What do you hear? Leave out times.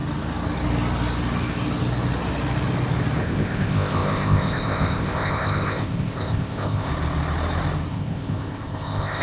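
Diesel engine of a loaded tractor-trailer truck running at low speed while it is manoeuvred in reverse, its revs rising and easing several times.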